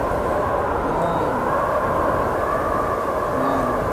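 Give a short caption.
Steady road and wind noise of a car driving through a snowstorm, heard from inside the cabin: low tyre rumble under a wind howl that rises and falls.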